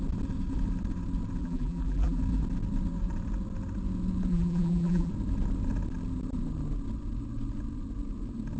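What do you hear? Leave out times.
Mazda MX-5's four-cylinder engine heard from inside the cabin while lapping a racetrack, its pitch rising under acceleration and stepping up and down with gear changes and lifts.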